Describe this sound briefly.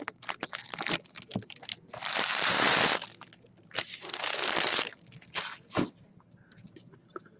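2016 Topps Stadium Club foil card-pack wrappers being torn open and crinkled.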